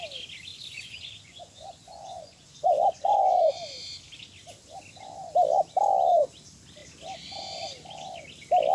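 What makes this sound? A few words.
dove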